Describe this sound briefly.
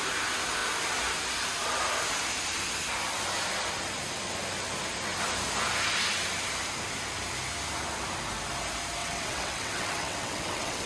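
Steady rushing noise of a large, echoing car wash hall.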